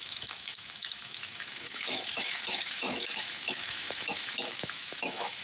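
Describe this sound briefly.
Diced onion sizzling in hot oil with whole spices in a steel kadhai.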